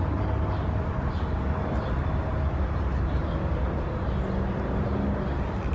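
Steady low outdoor background rumble, with faint short high chirps now and then.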